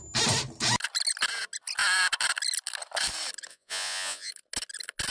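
Cordless drill-driver with a socket spinning a nut down onto a through-bolt, run in several short bursts with brief stops between them.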